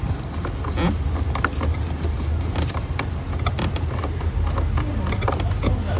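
Hand screwdriver tightening screws into a plastic A/C evaporator housing: irregular small clicks and scrapes of the tool on the screws and plastic, over a steady low hum.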